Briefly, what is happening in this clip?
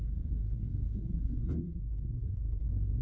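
Van engine running, heard from inside the cab as a steady low rumble.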